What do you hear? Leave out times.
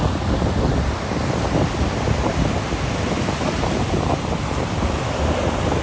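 Rough surf breaking in the shallows: a continuous wash of waves with a deep rumble. Wind buffets the microphone throughout.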